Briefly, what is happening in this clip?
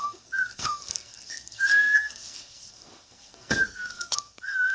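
A person whistling a tune in short, wandering notes, with scattered knocks and rustles from the handheld phone being moved about.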